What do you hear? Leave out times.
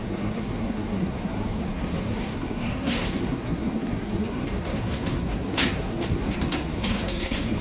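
Steady low rumble of commercial kitchen ventilation and equipment.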